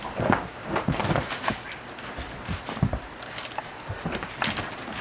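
Kittens play-wrestling on an upholstered couch: irregular soft thumps, scuffs and scratches of paws and bodies landing on and pushing against the fabric.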